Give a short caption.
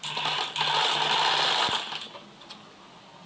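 Sewing machine stitching a seam to join two fabric strips, in two runs.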